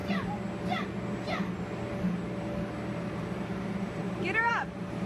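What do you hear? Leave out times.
Inflatable bounce house's electric blower running with a steady hum, while young children let out several short high-pitched squeals and calls.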